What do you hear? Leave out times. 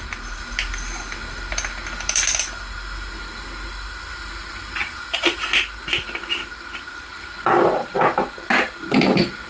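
Light clicks and taps of plastic spice jars and their lids, and a spoon against a glass mixing bowl.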